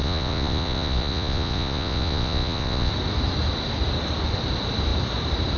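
Steady chorus of night insects, crickets, trilling in one unbroken high band, with a faint uneven low rumble underneath.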